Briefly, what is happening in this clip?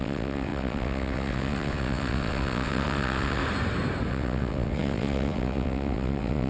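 Low rumble inside a moving train carriage.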